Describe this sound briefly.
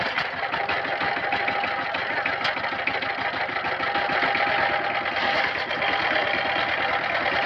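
Single-cylinder diesel engine of a walking power tiller running steadily, with the fast, even knock of its firing strokes.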